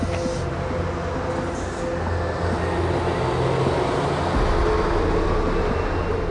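A bus driving past close by: engine rumble and road noise that swell to a peak about four and a half seconds in, then ease off.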